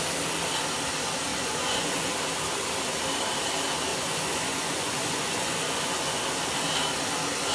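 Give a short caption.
Harbor Freight pressure washer running, its jet of water blasting into a car's side-exit exhaust tip and splashing off the pipe, a steady loud rushing noise throughout.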